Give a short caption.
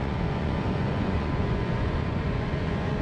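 A superbike's inline-four engine accelerating hard under full throttle, its note climbing through several upshifts. It holds at high revs near top speed against heavy wind rush.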